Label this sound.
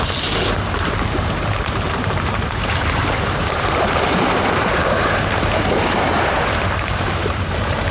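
waves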